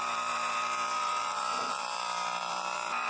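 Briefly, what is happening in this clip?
Corded electric hair clippers buzzing steadily as they shave the side of a head down to the skin.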